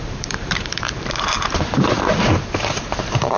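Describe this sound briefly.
A hand handling a car's cloth-covered sun visor: rustling and scraping with light clicks.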